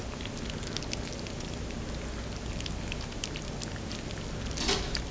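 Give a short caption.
A litter of three-week-old Shetland sheepdog puppies lapping and smacking at soft puppy mash in shared pans: a dense patter of small wet clicks.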